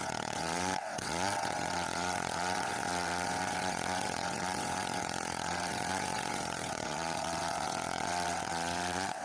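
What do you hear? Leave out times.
Chainsaw running at high revs while ripping lengthwise through a log. Its engine note sags under load and recovers several times.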